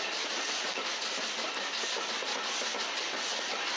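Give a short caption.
LMS Black Five 4-6-0 steam locomotive 45428 and its train running at speed, heard from an open carriage window: a steady rush of noise with an even, repeating beat.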